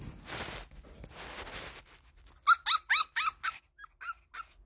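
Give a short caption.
Siberian husky puppy yipping and whining in a quick series of short, high-pitched cries, some sliding down in pitch.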